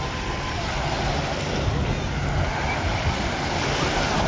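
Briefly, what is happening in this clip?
Surf washing onto a sandy beach in a steady wash, with wind buffeting the microphone.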